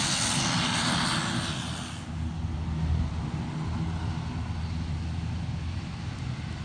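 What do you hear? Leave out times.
ATR 42-600 twin turboprop taxiing at low power.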